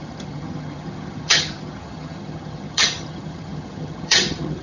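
Three sharp snaps about a second and a half apart: scissor-style dog nail clippers cutting through a dog's toenails.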